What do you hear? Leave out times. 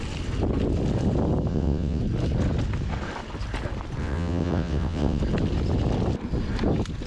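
Mountain bike ridden fast along a dirt trail strewn with dry leaves: heavy wind buffeting on the microphone, with tyre rumble over dirt and leaves and frequent short knocks and rattles from the bike over bumps.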